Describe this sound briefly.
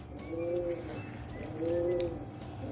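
A dove cooing.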